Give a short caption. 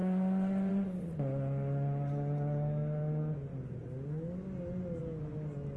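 Mk2 Vauxhall Astra rally car's four-cylinder engine accelerating hard away.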